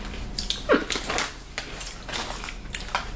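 Crunchy wheat cracker being chewed and plastic snack wrappers crinkling in irregular bursts, with a sharper louder crackle about half a second in.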